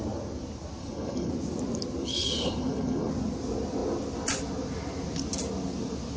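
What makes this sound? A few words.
outdoor ambience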